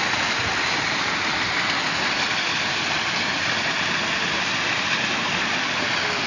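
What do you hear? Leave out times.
Steady rushing and bubbling of water from a thermal pool's hydromassage jets, running evenly throughout.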